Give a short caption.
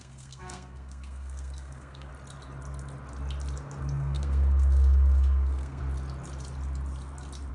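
Water from a handheld spray hose splashing and dripping into a salon shampoo basin as hair is rinsed.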